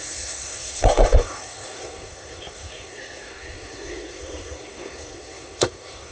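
Desk noise from writing with a pen on a notebook: three quick soft knocks about half a second in, then one sharp click near the end, over faint background noise.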